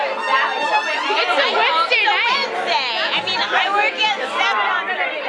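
Several people talking over one another in a room, a busy overlapping chatter.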